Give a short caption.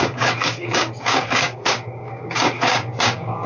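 Nerf N-Strike Raider CS-35 pump-action dart blaster being pumped and fired over and over.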